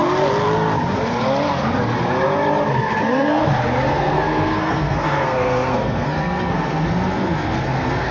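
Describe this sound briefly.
Racing car engines revving hard and dropping back again and again as the cars are driven on the track, several rises overlapping.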